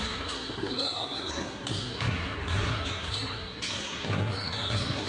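Basketball game play: a ball bouncing on the court in irregular thumps, with short high sneaker squeaks and players' voices.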